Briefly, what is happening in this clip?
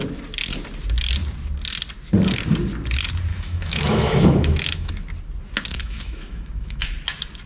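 Hand ratchet wrench clicking in short runs with brief pauses as the rocker-arm shaft bolts of a VW 1.9/2.0 TDI pump-injector diesel are tightened a little at a time, evenly, towards 20 Nm.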